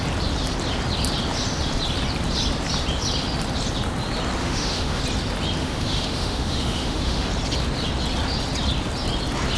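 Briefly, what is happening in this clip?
Outdoor ambience: a steady low rumble under a constant flurry of high-pitched chirps from small birds.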